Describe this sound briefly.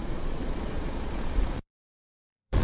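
Car engine running at low speed as the car creeps closer, growing a little louder.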